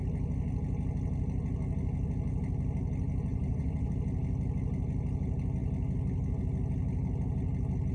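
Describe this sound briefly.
Stock 6.0-litre LS V8 idling steadily as it warms up from a cold start.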